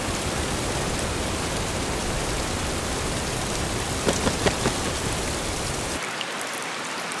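Steady rainfall on jungle foliage and water, an even hiss. About six seconds in, the low rumble drops away and the rain thins slightly.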